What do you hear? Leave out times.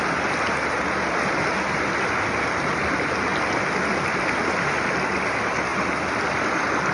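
Creek water rushing steadily.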